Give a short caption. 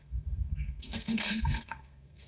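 Chopped raw white cabbage leaves rustling and crunching in irregular bursts as handfuls are dropped and pressed into a large glass jar.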